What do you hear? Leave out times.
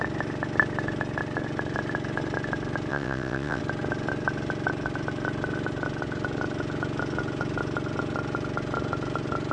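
Boat motor running steadily on the river.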